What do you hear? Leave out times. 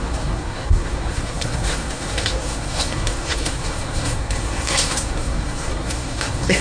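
Dachshund puppies scuffling on newspaper: scattered light clicks and rustles of paws and paper.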